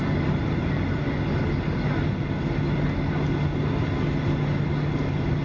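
Cabin noise of a Boeing 737-800 taxiing, heard from a window seat over the wing: its CFM56 engines at idle give a steady low hum over an even rumble.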